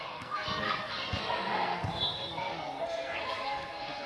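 Children calling and shouting in a large indoor sports hall, with footballs being kicked and thudding on the artificial turf every so often.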